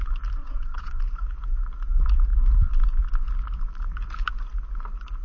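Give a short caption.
Wind buffeting the microphone over water lapping against a kayak's hull.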